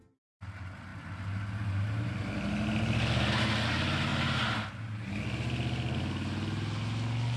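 1982 Chevy C20 pickup's 6.2-litre diesel V8 driving past, the engine sound swelling to its loudest as the truck goes by about three and a half seconds in.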